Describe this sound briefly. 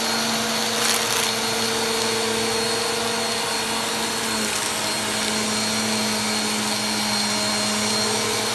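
Bagless upright vacuum cleaner running steadily on carpet, its motor hum wavering a little in pitch as it is pushed back and forth while it picks up fine dirt with a very light crunch.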